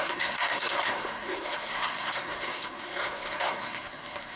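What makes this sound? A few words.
angle grinder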